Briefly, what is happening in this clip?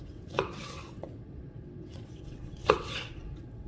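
Kitchen knife slicing through roasted turkey breast.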